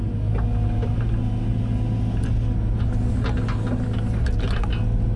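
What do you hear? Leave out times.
Case excavator's diesel engine running steadily under digging load, with scattered clanks and scrapes from the bucket working in dirt.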